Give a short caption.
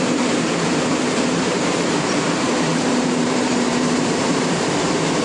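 MTR Kwun Tong line C-Train on the move, heard from inside the car: a steady rumble of wheels and running gear, with a faint low hum that comes and goes.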